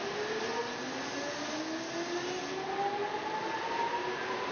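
Seibu 2000 series electric train pulling away: its traction motors whine, several tones rising steadily in pitch together as it accelerates, over the rumble of the wheels on the rails.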